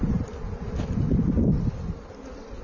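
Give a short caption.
Honeybees buzzing steadily over an open hive.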